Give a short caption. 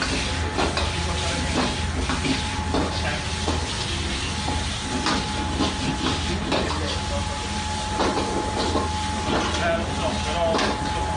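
Commercial kitchen noise: a steady low hum with a thin constant tone over it, scattered clatter and knocks of pans and utensils, and indistinct voices in the background.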